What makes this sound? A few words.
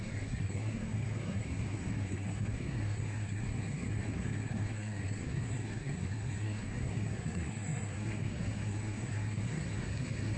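fire truck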